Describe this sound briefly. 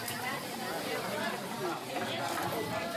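Chatter of many voices from a crowd in a hall, with no one voice standing out, and a few short knocks.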